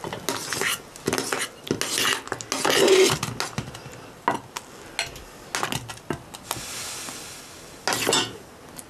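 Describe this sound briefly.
Kitchen work sounds: water running or being poured in several short spells, with many knocks and clinks of dishes and utensils.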